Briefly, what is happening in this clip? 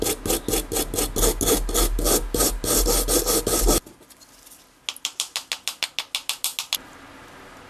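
Flaky rust scale on a heavily corroded Walther P38 pistol crackling and crumbling under gloved hands. Scattered small clicks come first.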